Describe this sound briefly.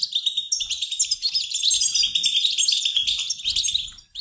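A mixed flock of male and female European goldfinches twittering.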